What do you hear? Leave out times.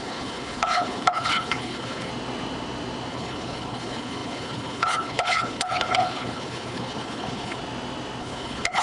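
Metal spoon and fork clinking against a frying pan and a ceramic plate as sauce is spooned over plated chicken: short ringing taps in a few clusters, over a steady background hum.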